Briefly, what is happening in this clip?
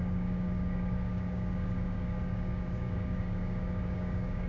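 Steady cabin noise aboard a CRJ-900 on the ground after landing: the rear-mounted General Electric CF34 turbofans hum with a strong steady low tone and fainter higher tones over a low rumble.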